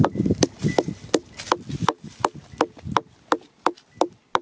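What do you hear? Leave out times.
Wooden pestle pounding dried chillies and garlic in a wooden mortar.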